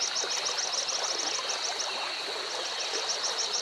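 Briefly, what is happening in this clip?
River water running, a steady rushing flow.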